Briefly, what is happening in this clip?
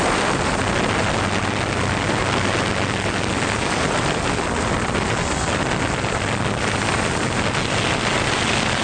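Quadcopter drone's motors and propellers buzzing steadily, mixed with wind noise on its onboard camera microphone, as it descends to land.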